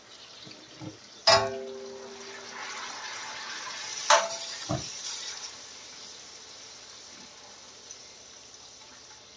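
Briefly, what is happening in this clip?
Perforated metal spatula clinking and scraping against a steel tawa as tomatoes are mashed in the spiced sauce, with a sizzle from the hot liquid. A few strikes come early.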